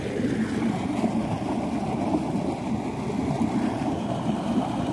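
River water gushing out of a large pipe into a concrete tank, a steady splashing rush of falling water.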